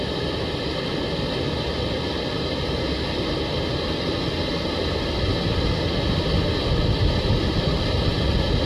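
Handheld gas blowtorch burning steadily with an even hissing flame, heating a small metal pipe fitting on a diesel exhaust to burn off carbon.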